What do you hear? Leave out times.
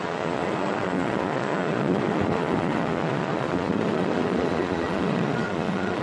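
Steady rushing roar of jet airliner engines on the runway, from a Boeing 737-800 rolling out after landing and another airliner taxiing nearby.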